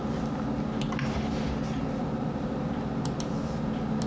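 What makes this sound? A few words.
mouse and keyboard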